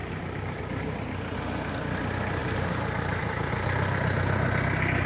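Old Willys-style jeep's engine running at low speed on a muddy track, growing steadily louder as the jeep comes up close.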